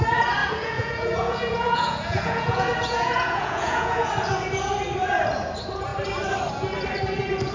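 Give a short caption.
A basketball bouncing and players' shoes moving on a hard court during a game, under steady talking and calling out from players and onlookers.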